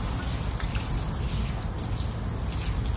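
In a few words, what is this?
hose water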